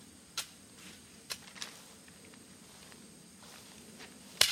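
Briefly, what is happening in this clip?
A flat tool beating down the loose soil of a grave mound, compacting it.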